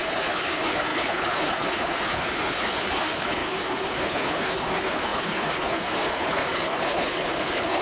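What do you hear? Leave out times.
Metro train heard from inside the carriage: a loud, steady rumble of wheels on the track.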